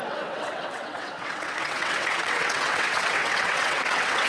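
Studio audience applauding, swelling in and then holding steady.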